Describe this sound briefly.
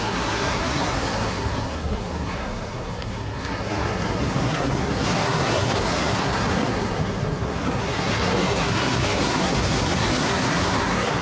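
Sea waves breaking on a pebble beach and washing back over the stones.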